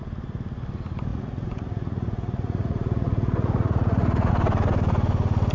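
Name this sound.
vehicle engine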